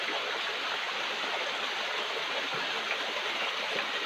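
Steady rush of a stream's water flowing over rocks.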